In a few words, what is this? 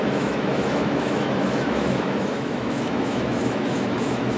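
rag on wood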